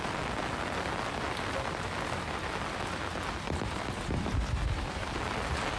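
Steady rain falling with an even patter, and a few sharper knocks a little past the middle.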